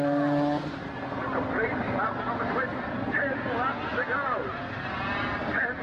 500cc motorcycle race ... part two ... Starkeys ... Donington Park ... the race and all associated background noise ... Sony ECM 959 one point stereo mic to Sony Minidisk ...